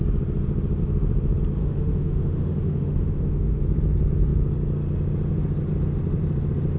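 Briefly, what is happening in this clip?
2019 Aprilia Tuono V4 1100 Factory's V4 engine, heard onboard with wind rush.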